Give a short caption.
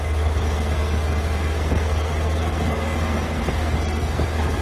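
Open-sided safari game-drive vehicle driving, heard from on board: a steady, loud low engine hum with road noise.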